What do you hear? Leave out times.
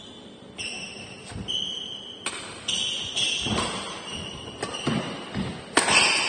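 Badminton rally: several sharp racket-on-shuttlecock hits that echo in a large hall, mixed with short high squeaks of court shoes and footfalls.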